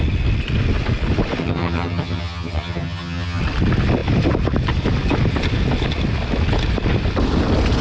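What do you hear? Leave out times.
Wind buffeting a camera microphone over a continuous low rumble and rattle from a mountain bike riding a trail, rising and falling in loudness.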